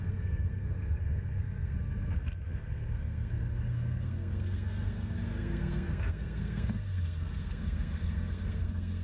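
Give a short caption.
BMW R1200GS boxer-twin engine under way, rising in pitch as it pulls.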